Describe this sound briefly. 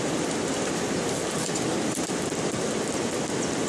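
Small campfire of dry twigs crackling: a few scattered sharp pops.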